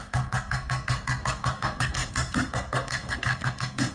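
Metal spoon stirring thick, wet henna paste in a bowl, clicking against the bowl about six or seven times a second.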